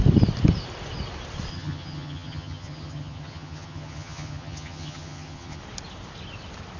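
A few low thumps in the first second from footsteps and handling of a handheld camera, then outdoor background with a small bird chirping about twice a second for the first couple of seconds.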